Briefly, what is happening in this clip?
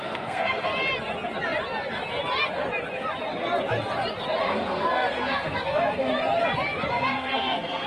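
Crowd of spectators at a wrestling pit, many men's voices talking and calling out over one another in a steady babble.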